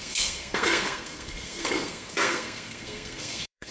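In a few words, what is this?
footsteps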